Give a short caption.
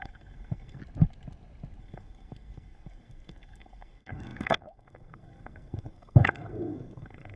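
Water movement heard underwater during a breath-hold dive: gurgling with many scattered sharp clicks and knocks.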